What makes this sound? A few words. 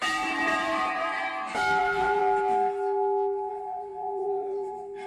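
temple bell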